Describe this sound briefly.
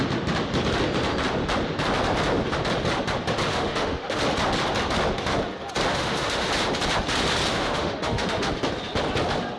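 A street batteria of firecracker chains bursting in a fast, unbroken crackle of sharp bangs, like machine-gun fire, with only a few brief breaks.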